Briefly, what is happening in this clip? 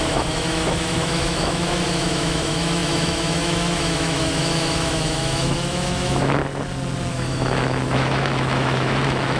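DJI Phantom quadcopter's motors and propellers humming close up, as picked up by the camera riding on the drone, with some wind noise.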